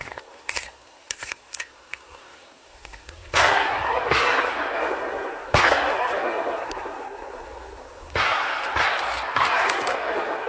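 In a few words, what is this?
shotgun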